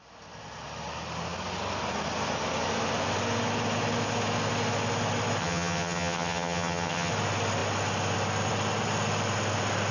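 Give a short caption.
Deutz-Fahr Agrotron tractor diesel engines running hard under load as they pull through deep mud, with a tractor towing a bogged slurry tanker.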